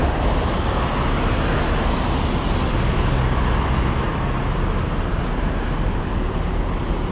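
Steady road traffic: cars and vans driving past on a multi-lane road, a continuous sound of engines and tyres.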